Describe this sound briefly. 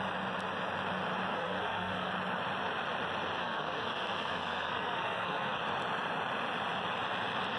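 Handheld gas torch burning, its flame giving a steady hiss.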